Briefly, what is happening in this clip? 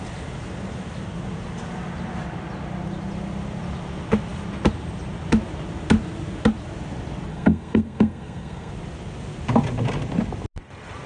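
Metal cookware clattering.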